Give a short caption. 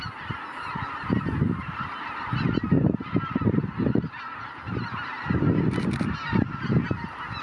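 A large flock of greater white-fronted geese calling continuously as they take off from their roost, a dense chorus of overlapping high yelping honks.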